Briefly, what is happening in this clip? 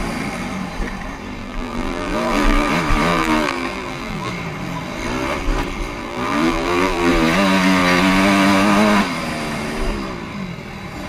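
Honda CRF250R's single-cylinder four-stroke engine revving up and falling back again and again as the bike is ridden hard over motocross jumps and through turns.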